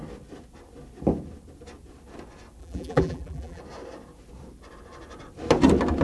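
Hobby knife scoring a clear polycarbonate RC truck body shell, a faint scratching along the cut line with two sharp ticks, about a second in and about three seconds in. Near the end the stiff plastic shell rustles and knocks as it is turned in the hands.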